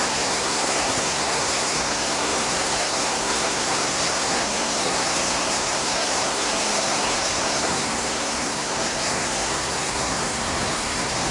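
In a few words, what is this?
car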